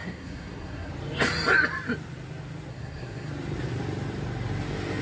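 A road vehicle's engine running close by, a steady low hum that grows gradually louder over the second half. A brief loud burst of a person's voice comes about a second in.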